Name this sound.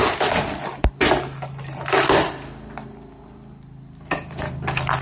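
footsteps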